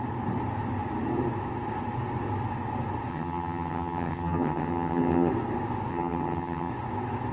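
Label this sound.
drone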